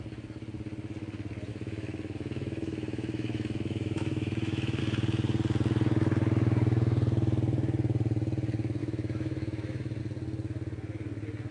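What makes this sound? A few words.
engine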